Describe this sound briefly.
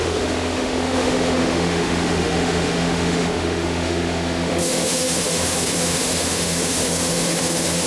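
Gravity-feed paint spray gun hissing steadily as it sprays paint.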